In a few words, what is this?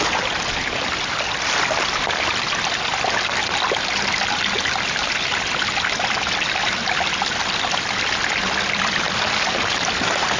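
trickle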